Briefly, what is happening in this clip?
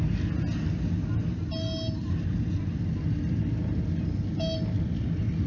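Steady low rumble of a vehicle driving, heard from inside the cabin.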